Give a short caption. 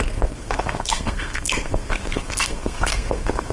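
Close-miked eating of Japanese-style noodle soup from a bowl with chopsticks: about seven short, loud slurps as noodles are sucked in, with chewing and small wet mouth clicks between them.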